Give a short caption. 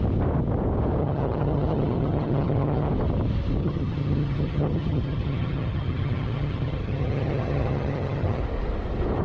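Wind rushing over the microphone of a moving motorcycle, with the motorcycle's engine running steadily underneath.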